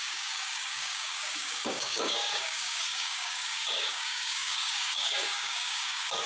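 Whole pigeons sizzling in a wok in soy sauce and wine, with a metal spatula scraping and knocking against the wok repeatedly as the birds are turned.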